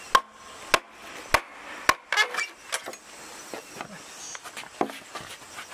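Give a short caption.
A wooden club beating the back of a machete blade that is wedged into a green bamboo pole to split it lengthwise.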